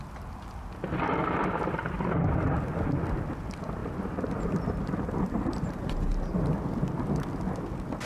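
A close thunder clap. It starts suddenly with a loud crackle about a second in, hits a heavy low boom a second later, then rolls off into a long fading rumble, with rain falling throughout.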